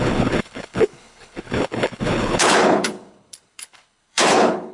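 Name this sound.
pistol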